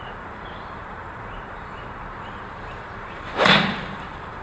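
Golf iron striking a range ball off a hitting mat: one sharp crack about three and a half seconds in, over faint steady background hiss.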